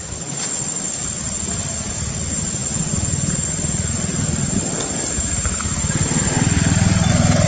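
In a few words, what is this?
engine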